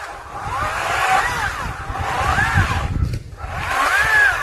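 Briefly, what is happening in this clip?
Greenworks 40-volt DigiPro brushless battery chainsaw cutting branches.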